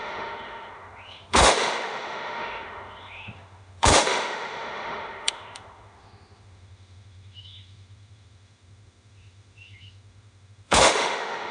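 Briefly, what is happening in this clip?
A few clicks of cartridges being pressed into a pistol magazine.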